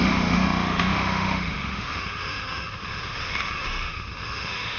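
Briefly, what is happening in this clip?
ATV engine idling, revving briefly a couple of times.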